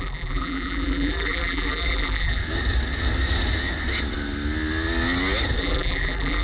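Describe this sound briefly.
Kawasaki KX250 dirt bike engine under way, its revs climbing and dropping again and again as the throttle is worked, over a steady wind rumble on the microphone.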